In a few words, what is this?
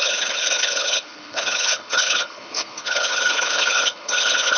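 rotary tool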